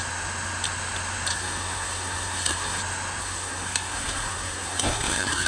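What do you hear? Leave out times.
Steady low hum of room noise.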